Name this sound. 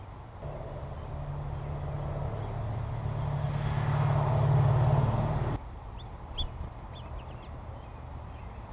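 motor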